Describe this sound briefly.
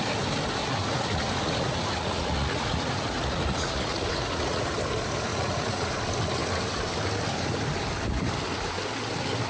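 Creek water splashing steadily over boulders in a small cascade, a close, even rush of falling water.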